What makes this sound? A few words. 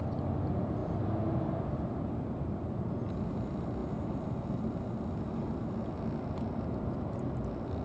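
cat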